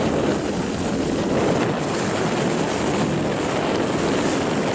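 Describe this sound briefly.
Wind buffeting the microphone over rough, choppy water, with the wash of small motorboats running through the waves.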